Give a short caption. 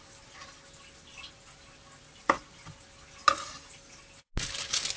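Kitchen knife chopping on a wooden cutting board.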